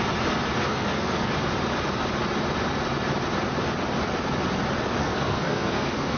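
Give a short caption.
Helicopter in flight heard from inside the cabin: a loud, steady low engine and rotor hum under a rushing hiss of air, unchanging throughout.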